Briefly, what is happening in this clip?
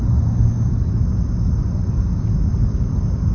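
Kayak under way on the water.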